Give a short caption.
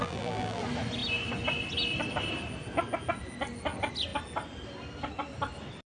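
Aseel chickens clucking.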